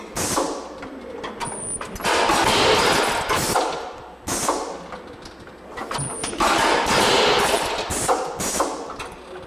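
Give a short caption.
A shop machine with roller bars running through a repeating cycle.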